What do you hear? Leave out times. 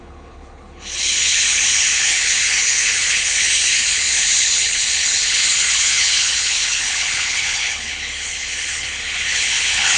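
LMS Black Five steam locomotive 45212 starting a train.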